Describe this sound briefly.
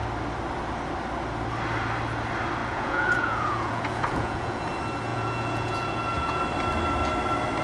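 Osaka Metro 25 series subway train running, heard from inside the car.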